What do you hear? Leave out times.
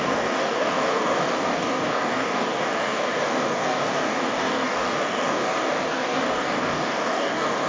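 Fire engine running steadily at close range: a constant loud engine noise with a faint steady whine through it.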